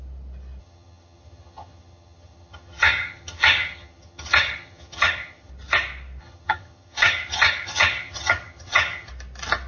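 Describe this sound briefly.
Kitchen knife chopping garlic cloves on a wooden cutting board: sharp, irregular taps of the blade striking the board.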